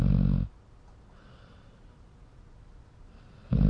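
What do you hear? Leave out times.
Dog snoring in deep sleep.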